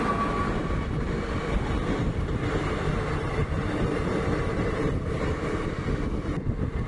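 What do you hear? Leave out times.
Passenger coaches of an Indian Railways train rolling past close by at speed: a steady rumble of wheels on rail.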